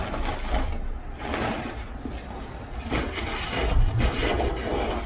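Paper napkin rustling as it is pulled out and handled, in four or five short bursts.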